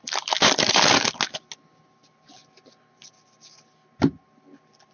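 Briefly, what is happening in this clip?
Foil sports card pack wrappers tearing and crinkling, and cards sliding against each other, in several bursts of rustling.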